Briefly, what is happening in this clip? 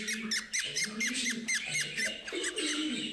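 Baby budgerigar chick cheeping.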